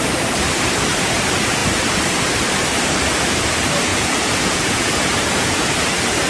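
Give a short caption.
Steady rush of flowing water, a continuous even hiss with no breaks or changes.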